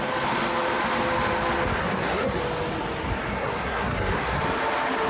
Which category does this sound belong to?
Sound effects > Vehicles